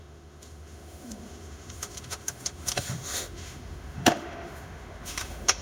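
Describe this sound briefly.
Scattered sharp metallic clinks and clicks, some in quick little clusters, as a socket wrench on an extension works the bolts of an engine valve cover, over a steady low hum.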